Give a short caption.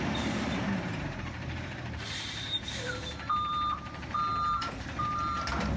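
McNeilus front-loader garbage truck on compressed natural gas working a dumpster: the engine revs up and down in repeated swells as the hydraulic arms lift, shake and lower the steel container, with metal bangs and knocks.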